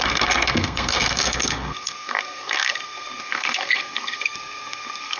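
Small notched wooden kumiko pieces poured from a hand onto a wooden workbench pile, a dense clatter of light wooden clicks for about two seconds. After that, only scattered light clicks as single pieces are picked out and handled.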